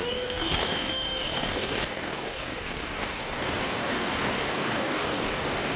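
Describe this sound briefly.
Onboard sound of a radio-controlled F-86 model jet in flight.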